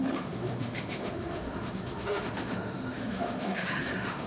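A sharp knock at the start, then small clicks and rustles of a hand mixer's plastic and metal motor assembly being handled and dusted with a bristle brush.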